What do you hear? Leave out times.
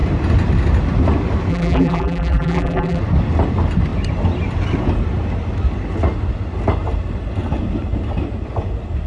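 Indian Railways passenger coaches rolling past, their wheels clicking over rail joints in a steady clickety-clack.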